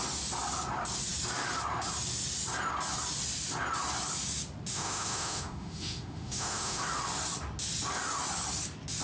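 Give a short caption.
Airless paint sprayer gun with a fine-finish low-pressure 312 tip spraying paint in short passes.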